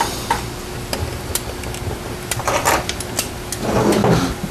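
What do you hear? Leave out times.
Scattered clicks and knocks of hands handling things on a workbench: the open metal chassis of a frequency counter, its ribbon cable and tools.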